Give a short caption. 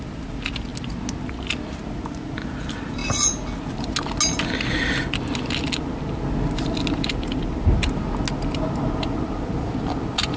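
Scattered small metallic clicks and taps from handling the opened mechanism of an Alpine 5313 car cassette deck, a few sharper ticks standing out, over a faint low steady hum.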